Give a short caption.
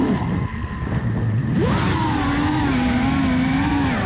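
FPV quadcopter's motors whining, the pitch wavering up and down with the throttle.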